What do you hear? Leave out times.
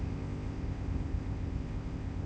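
Steady low machinery rumble with a faint hum over it, unchanging throughout.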